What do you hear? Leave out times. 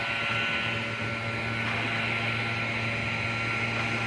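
A steady engine drone with a constant low hum and a thin, unchanging high whine over it.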